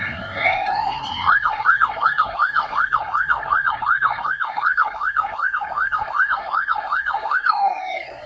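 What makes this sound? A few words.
ambulance siren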